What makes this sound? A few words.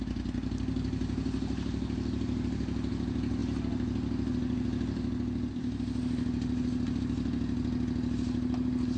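UTV engine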